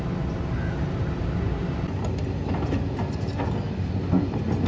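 Heavy construction machinery engine running steadily, a low even drone, with a few faint knocks and clinks.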